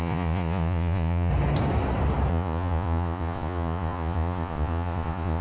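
Steady low outdoor rumble with no clear single source, with one faint click about one and a half seconds in.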